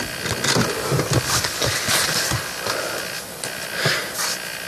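Pages of a glossy magazine being handled and turned: soft paper rustling with a few light clicks, the sharpest a little under a second in.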